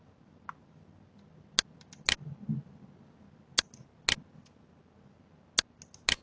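Computer mouse clicking: sharp clicks in pairs about half a second apart, coming every two seconds, with a few fainter clicks in between.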